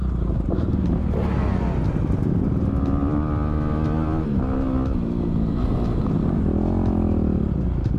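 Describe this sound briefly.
Honda CRF250RX single-cylinder four-stroke dirt bike engine, revving up and down under the rider's throttle on a rough trail, with rattling and knocking from the bike over rocks and brush.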